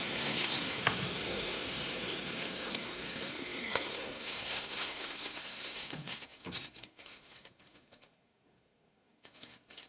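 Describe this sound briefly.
Rustling and crackling handling noise from a phone being carried and turned.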